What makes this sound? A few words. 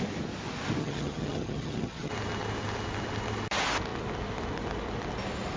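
traffic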